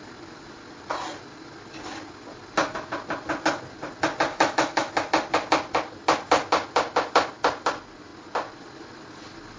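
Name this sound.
knife chopping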